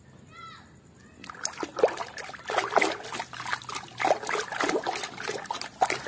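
A hand swishing a muddy plastic toy animal through a bucket of muddy water, with splashing and sloshing that starts about one and a half seconds in and goes on in quick irregular strokes.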